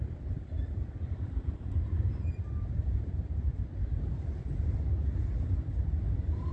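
Union Pacific autorack freight train starting up and rolling slowly: a steady low rumble, with a faint wheel squeal near the end.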